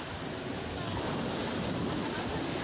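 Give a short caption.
Sea surf breaking and washing up on a beach in a steady rush, with wind buffeting the microphone.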